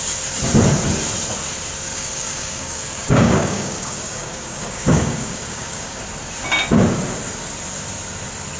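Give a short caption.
Parts and tools being handled in a haul truck's engine compartment.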